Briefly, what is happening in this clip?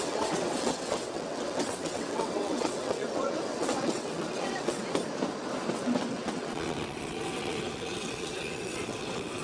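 Narrow-gauge train running, heard from an open coach door: wheels clattering over the rail joints with a dense run of clicks and the coach rattling.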